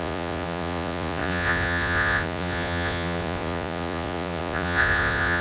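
Sleeping toddler snoring through an open mouth: two loud snoring breaths about three seconds apart, each about a second long and each followed by a fainter breath.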